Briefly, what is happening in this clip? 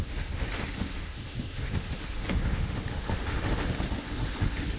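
Mountain bike riding fast down a dirt trail, heard from a bike-mounted GoPro: wind buffeting the microphone, tyres rolling over the ground and the bike rattling with many sharp knocks.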